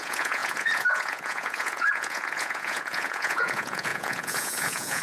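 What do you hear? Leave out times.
Crowd applauding, with a few short high cheers breaking through.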